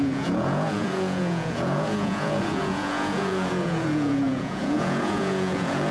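A stationary C5 Chevrolet Corvette's V8 being revved over and over, its pitch climbing and dropping again in repeated swells every second or two.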